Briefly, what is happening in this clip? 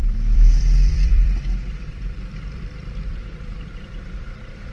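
ATV engine running while riding along a dirt trail.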